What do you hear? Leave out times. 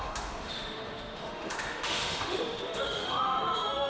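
Épée fencers' footwork on the piste: thuds of stamps and advances with a few sharp clicks, over the voices of a crowded, echoing hall.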